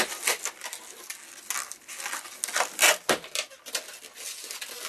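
Inflated latex 260 modelling balloon being twisted and tied by hand, rubbing against itself and the fingers in a run of irregular scratchy rubs.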